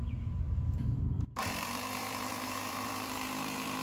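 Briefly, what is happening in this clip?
Small 12 V piston air compressor built into a Stanley jump starter, running steadily as it pumps up a bicycle tyre.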